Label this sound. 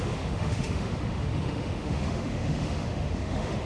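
freight train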